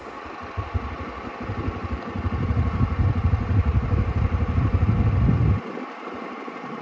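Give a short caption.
A vehicle engine running steadily at idle.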